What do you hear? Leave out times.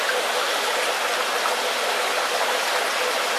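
Air-driven aquarium sponge filters bubbling, a steady trickling water noise, with a faint steady hum underneath.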